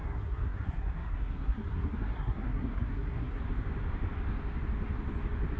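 LMS Princess Coronation class Pacific 6233 'Duchess of Sutherland' approaching at a distance under steam, a steady, even rumble of the engine working with no distinct exhaust beats.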